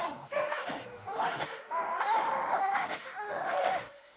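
Dogue Brasileiro dogs, an adult female and two young pups, barking and whining in a run of pitched, wavering calls as they bite and tug at a helper's bite suit during protection training. The calls break off briefly about four seconds in.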